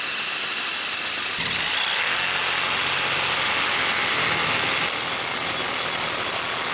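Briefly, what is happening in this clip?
Compact cordless reciprocating saw running steadily as its blade saws through a dense 3D-printed plastic hammer form, with a high whine that shifts pitch a few times as the load changes.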